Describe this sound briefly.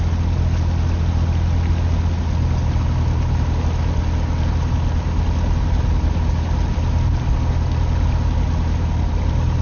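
Motor cruiser's engine running steadily under way, a low even hum that holds throughout.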